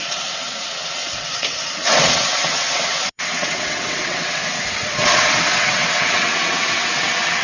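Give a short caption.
Steady sizzling hiss of food cooking in a pot over a wood fire, with a few brief louder surges.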